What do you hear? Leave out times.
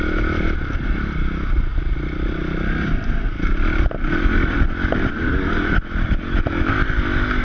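Enduro dirt bike engine running under load as it is ridden, the revs shifting up and down, with frequent knocks and clatter from the bike jolting over rough ground.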